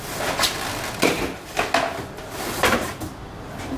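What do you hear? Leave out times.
Cardboard box being opened and handled: flaps and sides scraping and rustling, with several knocks and thumps as the box is lifted, turned over and the heater unit set down.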